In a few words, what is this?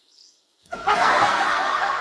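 bird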